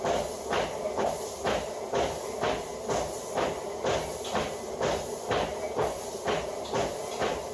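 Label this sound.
treadmill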